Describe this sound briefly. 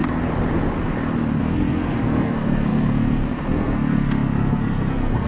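Honda CRF250X dirt bike's single-cylinder four-stroke engine running under changing throttle on a trail, its pitch rising and falling as it revs up and eases off.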